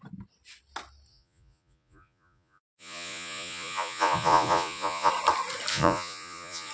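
A steel pot of hot, steaming water on the stove gives a steady hiss that starts suddenly about two and a half seconds in. From about a second later, potato slices are tipped in with a run of clunks and splashes. Before the hiss there are only a few faint taps.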